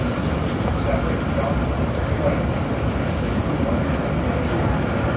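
Street ambience: a steady low rumble with faint voices in the background and a few light ticks. The sharpest tick comes near the end.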